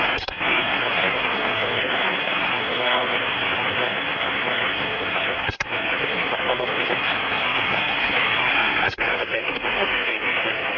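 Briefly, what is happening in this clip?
Air traffic control radio feed full of loud, steady static hiss, with faint, unintelligible voices buried in the noise. Four sharp clicks break it at intervals as transmissions key on and off.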